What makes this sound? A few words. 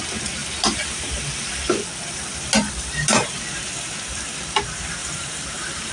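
spatula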